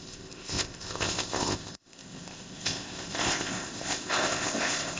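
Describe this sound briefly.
Large broad leaves rustling, crackling and tearing as they are handled and bundled.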